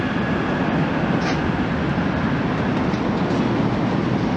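Boeing 767-300ER's twin GE CF6-80C2 turbofans at takeoff thrust during the climb-out: a loud, steady, low rumble with no change in level.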